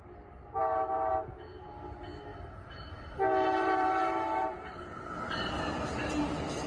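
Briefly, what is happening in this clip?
Amtrak passenger train's air horn sounding as the train approaches: five blasts, long and short in turn, each louder than the one before.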